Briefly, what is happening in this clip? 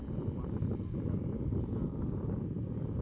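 Airbus A340-300 jet engines running as the airliner taxis and turns on the ground. The sound is a steady low rumble.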